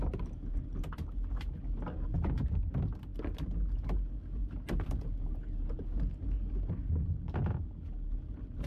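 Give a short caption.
Small fishing boat's motor running steadily under wind and water noise, with scattered sharp clicks and knocks from fishing gear being handled on deck.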